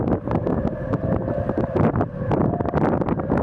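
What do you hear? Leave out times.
Wind singing in the standing rigging (shrouds) of yachts hauled out ashore: a whistling tone with a fainter higher one above it, stepping up in pitch now and then with the gusts. Heavy gusting wind buffets the microphone.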